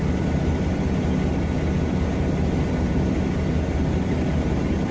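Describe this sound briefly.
Mercedes-Benz O305 city bus's OM707 diesel engine running steadily under way, heard from inside the passenger cabin: a low, even drone with rumble.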